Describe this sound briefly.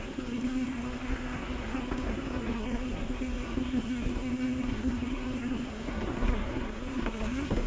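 Mountain bike rolling fast down a dirt fire road: a steady hum from the tires with a rumble of wind on the microphone and constant rattling over the rough surface.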